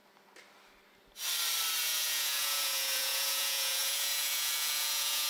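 An angle grinder on steel tubing comes in abruptly about a second in and runs steadily. A motor whine rides over a loud hiss of grinding.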